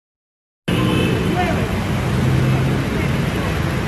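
Street traffic noise, vehicle engines running with faint voices mixed in, starting abruptly about a second in after silence.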